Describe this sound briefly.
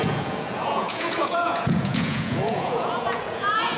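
Indoor soccer ball kicked and bouncing with dull thuds on artificial turf, with players calling out in a reverberant sports hall.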